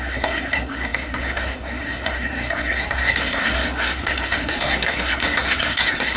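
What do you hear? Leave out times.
A metal spoon stirring milk in a ceramic mug, with many quick light clinks against the sides, over a steady low hum.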